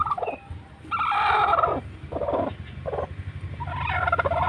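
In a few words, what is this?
hen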